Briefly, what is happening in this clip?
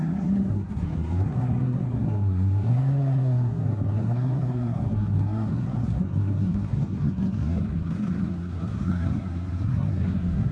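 High-horsepower car engines idling and being revved, the engine note swelling up and falling back again and again.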